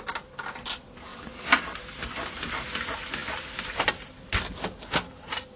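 A cabin roller blind being pulled down by hand: irregular clicks and knocks from the roller and bottom rail, with a high hiss of the unrolling fabric for a couple of seconds.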